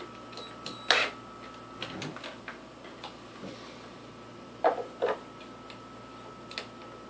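A few scattered light clicks and knocks from hand work on a small wooden box, a part being fitted and screwed on, the loudest about half a second in. A faint steady high tone runs underneath.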